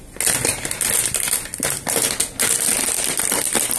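Thin plastic polybag of a LEGO Friends set crinkling as hands grip, twist and pull at its sealed top to open it. The crackling starts about half a second in, after a short quiet moment, and carries on in quick, irregular crackles.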